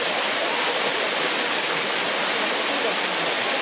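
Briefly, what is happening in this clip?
A thin waterfall pouring over a limestone ledge into a pool below, a steady rush of falling water.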